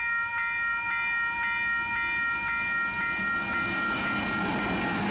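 Level crossing warning bells ringing in a steady pulse, about two strokes a second, as a diesel-hauled train approaches with a rumble that grows louder. Near the end the bells fade under the train noise.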